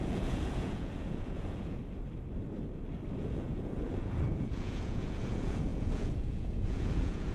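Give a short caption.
Airflow of a paraglider in flight buffeting the camera's microphone: loud, uneven low wind noise that keeps swelling and easing.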